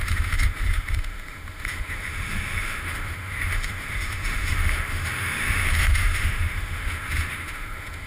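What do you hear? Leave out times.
Wind buffeting a helmet-mounted camera's microphone during a downhill mountain-bike descent, with the hiss of tyres rolling over dirt and gravel that swells and fades with speed, and a few sharp knocks from the bike over rocks.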